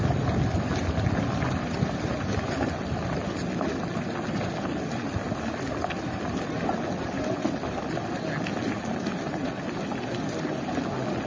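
Footsteps of a large crowd walking on a dirt road, a steady shuffle of many feet with faint scattered ticks.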